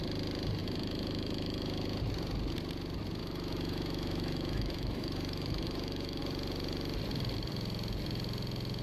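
Six DC Audio ZV4 18-inch subwoofers playing deep bass at extreme level inside a vehicle cab, set up to peak at about 23 Hz. It is a loud, continuous low rumble whose tone shifts every couple of seconds.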